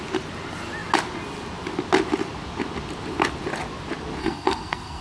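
Four sharp plastic clicks about a second apart, the snap-lock latches of a plastic food container being worked by hand, with light rustling between them.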